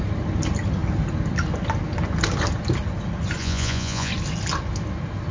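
Chicken broth poured from a small bowl into a clay pot of raw rice, trickling and splashing in a thin stream with scattered drips, over a low steady hum.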